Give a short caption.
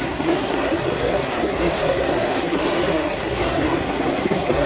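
Freight train of autorack cars rolling steadily past: a continuous rumble and rattle of steel wheels on the rails, with scattered clicks.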